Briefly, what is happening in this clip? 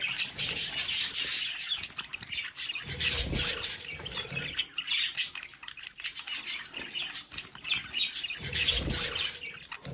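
A flock of budgerigars chattering and chirping non-stop in quick, high warbles.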